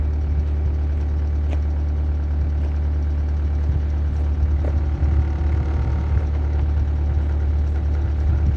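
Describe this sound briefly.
Skid-steer loader's engine idling steadily, with a few light knocks over it.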